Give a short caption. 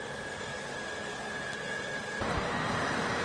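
Dry straw rustling and crackling as it is pushed by hand onto the charcoal in a clay trough forge.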